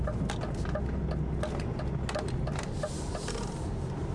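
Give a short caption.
Lorry engine running steadily in the cab during a turn out of a junction.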